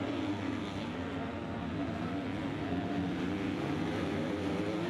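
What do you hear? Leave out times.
A pack of motocross bikes racing, several engines revving up and down over one another.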